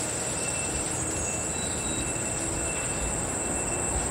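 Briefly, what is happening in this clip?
Steady high-pitched buzz of summer insects.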